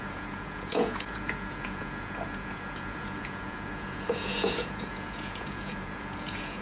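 Fork clicking and scraping against a ceramic plate while cream is scraped up. There is one sharp click about half a second in, two more in the middle and a few light ticks.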